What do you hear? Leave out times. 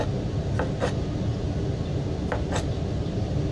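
Cleaver chopping bell peppers on a plastic cutting board.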